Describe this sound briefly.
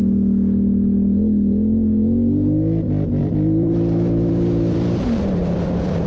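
2017 Polaris Sportsman XP 1000 ATV's twin-cylinder engine running under throttle as it is ridden over dirt.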